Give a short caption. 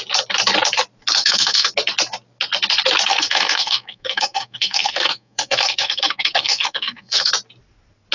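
Typing on a computer keyboard in quick runs of keystrokes.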